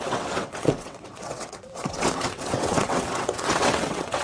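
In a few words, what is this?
plastic bag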